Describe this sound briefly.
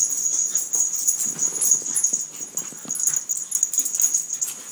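Two small dogs playing rough with each other, making short, irregular play noises that come and go.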